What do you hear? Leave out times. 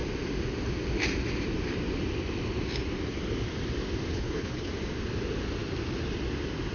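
Small waterfall rushing over rocks.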